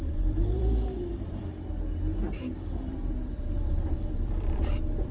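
A snow-clearing loader's engine running under load, heard from inside its cab: a heavy low rumble whose pitch swells and eases a few times as the machine creeps backwards up a steep grade. There are two brief knocks, about two and a half and four and a half seconds in.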